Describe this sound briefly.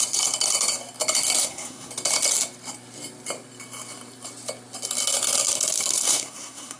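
Steel dividers scribing a circle into a soft firebrick.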